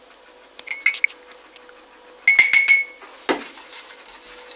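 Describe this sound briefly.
Kitchen handling noises at a stovetop: scattered clinks and knocks of frying pans, a glass and utensils.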